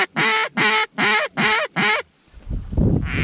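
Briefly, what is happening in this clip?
Mallard duck call blown by a hunter to draw in ducks. It gives a run of about six evenly spaced quacks.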